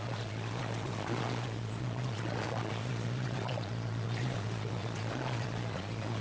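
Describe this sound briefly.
Beach ambience: small waves washing irregularly on the shore over a steady low hum.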